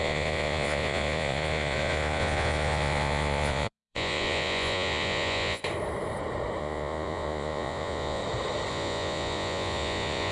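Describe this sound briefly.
Steady rushing noise of jet airliner engines as cargo jets taxi and land.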